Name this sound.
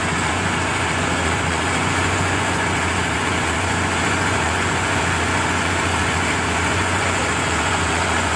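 boat engine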